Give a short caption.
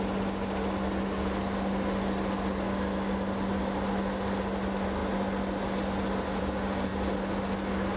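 Dustless sandblasting cabinet running as an alloy wheel rim is blasted inside it.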